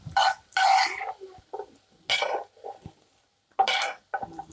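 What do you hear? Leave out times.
A metal spoon scraping fried bacon fat and onion out of a frying pan, in about eight separate scrapes and clinks with short pauses between them.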